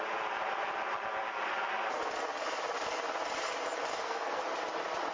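AS 332 C1 Super Puma helicopter hovering close overhead while its load hook is lowered to the ground crew: a loud, steady, rapid rotor beat with turbine noise.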